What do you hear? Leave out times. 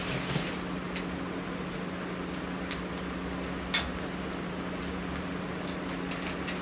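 Fabric rustling with scattered sharp clicks and taps as a collapsible Godox CS-65D lantern softbox is handled and its skirt fitted.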